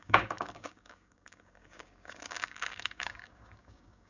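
Clear plastic zip bag crinkling as hands handle it and pull it open, in two bouts: one about half a second in, a longer one around two to three seconds in.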